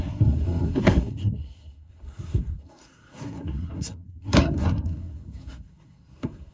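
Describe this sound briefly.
Thumps and clunks from the rusted steel bed and tailgate of a 1971 Ford F100 pickup being handled, several sharp knocks among stretches of rumbling handling noise.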